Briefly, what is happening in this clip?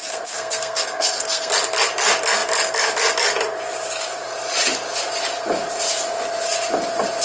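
A small pad being rubbed hard against a painted wall to scrub off marks, in runs of quick back-and-forth strokes.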